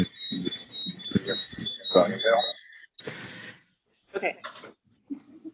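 Video-call audio feedback: thin high-pitched ringing tones over garbled, echoing speech, which cut off about two and a half seconds in, followed by a short burst of hiss. The echo comes from an unmuted second device in the same meeting room.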